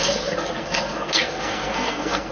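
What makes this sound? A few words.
water tap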